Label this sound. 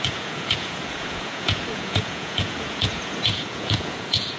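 tool strikes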